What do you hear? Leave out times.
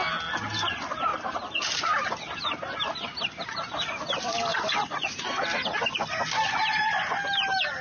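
A flock of heritage chickens clucking and calling while they peck at feed.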